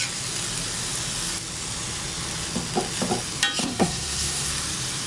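Noodles sizzling in a wok in sauce and shrimp-soaking water while a metal spatula stirs them, scraping against the pan a few times over a steady hiss.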